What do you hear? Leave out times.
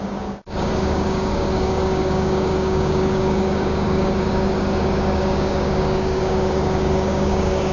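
The train's power-car diesel generator running steadily: a loud, even drone with a constant hum.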